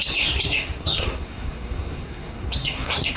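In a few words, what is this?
bird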